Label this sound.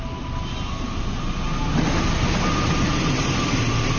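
train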